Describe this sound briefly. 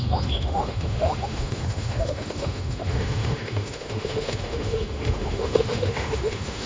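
Many guinea pigs munching lettuce leaves and shuffling through hay, a dense crackle of small bites and rustles, with a few short high squeaks now and then over a low steady rumble.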